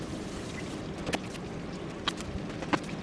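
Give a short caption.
Knife chopping long green onions on a plastic cutting board: scattered single strikes.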